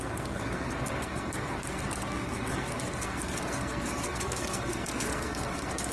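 Seasoning shaken from a shaker bottle over raw ribs in a stainless steel sink: light, scattered ticking and pattering of granules, over a steady background hum, with one sharper tick near the end.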